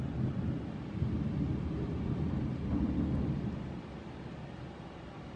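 Thunder: a long, low rumble that swells over the first few seconds and dies away about four seconds in, leaving a steady hiss of the storm.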